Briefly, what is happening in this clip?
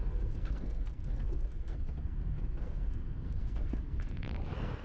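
Taxi driving through city streets, heard from inside the cabin as a steady low road and engine rumble.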